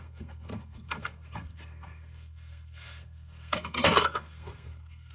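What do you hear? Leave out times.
Hands fitting a car's rear trailing arm and its mounting bolts: small metallic clicks and rubbing scrapes from handling the parts.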